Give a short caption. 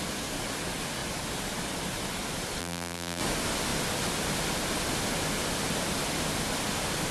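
Sengataki waterfall plunging into its pool.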